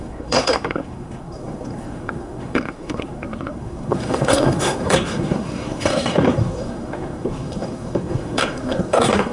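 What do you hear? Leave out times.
Bicycles being handled: a scatter of separate metallic clicks, clinks and knocks with quiet stretches between.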